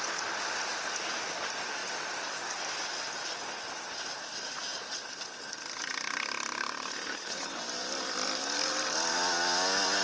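Enduro dirt bike's engine running under way on a gravel track, with heavy wind rush on the camera. In the last few seconds the engine revs up, its pitch climbing steadily, then drops back.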